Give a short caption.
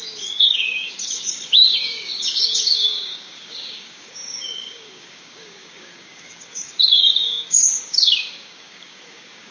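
Small birds singing.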